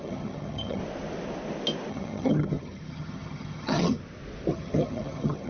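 Socket ratchet and spanners clinking and knocking against the steel roller bracket of a lawnmower while its bolts are undone, with one louder knock about three and a half seconds in.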